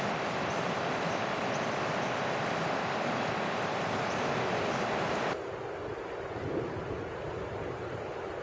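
Steady, loud rush of shallow river rapids running over rocks. About five and a half seconds in it cuts off suddenly and is replaced by a quieter, duller rush.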